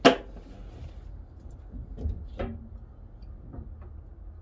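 A sharp click just after the start, then a few softer clicks and knocks: small parts and a tool being handled at close range.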